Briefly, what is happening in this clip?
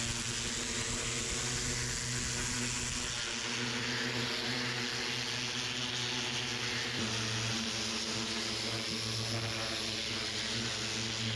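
Dibo pressure washer running steadily: a motor hum under the loud hiss of the high-pressure water jet.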